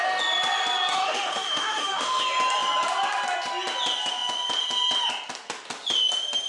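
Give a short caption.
Shouting voices from players and spectators at a rugby match, with drawn-out high calls.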